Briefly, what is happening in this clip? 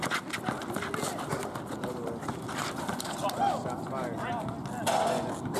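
Outdoor pickup basketball: indistinct voices of players and onlookers calling out, over a run of short sharp knocks from a basketball dribbled on the asphalt court and sneakers on the blacktop.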